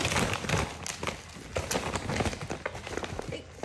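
Tissue paper and a paper gift bag crinkling and rustling in quick, irregular bursts as a dog roots into the bag with its nose and a hand pulls the tissue apart.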